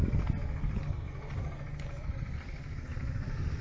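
Low, uneven rumble of motor vehicles in the street.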